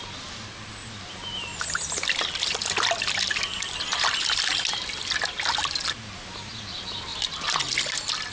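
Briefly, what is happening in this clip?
Kitchen work: liquid trickling and splashing, with a few sharp clicks and knocks scattered through.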